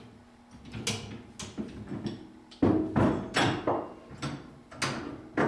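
Metal clanks and clicks as a pair of coil-spring compressors are fitted onto a Triumph Spitfire front coil spring and shock assembly: a string of sharp knocks, the loudest about three seconds in with a brief ring.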